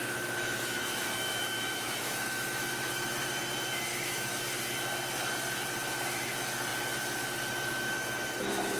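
Fire engine pump running steadily under the hiss of a firefighting hose jet spraying water onto a burning shed. Near the end the hum changes pitch and gets slightly louder.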